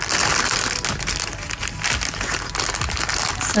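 Thin clear plastic packaging bag crinkling as it is pulled open and handled, a dense run of quick crackles.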